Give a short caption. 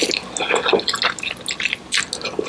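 Close-miked mouth sounds of eating sauce-coated noodles: wet slurps, smacks and chewing in a busy, irregular run of short clicks.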